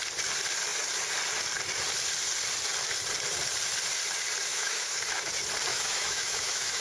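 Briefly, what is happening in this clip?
Steady, loud rushing hiss of wind buffeting the camera's microphone, mixed with the scrape of sliding over packed snow, while descending a ski slope at speed.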